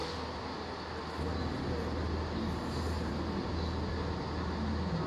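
DB Cargo Class 66 diesel locomotive, with its EMD two-stroke V12, and a second locomotive coupled to it running away along the line, giving a steady low engine hum. The sound cuts off suddenly near the end.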